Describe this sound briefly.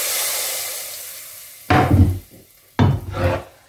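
Hot oil with fried garlic and paprika poured into a pot of spinach and chickpeas in broth.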